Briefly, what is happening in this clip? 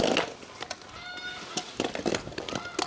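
A long-handled tool scraping and splashing standing rainwater across a muddy yard.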